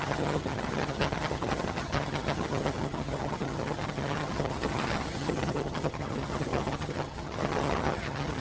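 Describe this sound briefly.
Wind rushing over a handlebar-mounted camera's microphone on a bicycle descending at speed. It is a steady, loud rush that swells and drops in gusts.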